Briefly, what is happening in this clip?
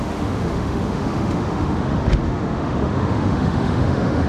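Steady rush of a mountain creek running over boulders, growing louder as it goes on.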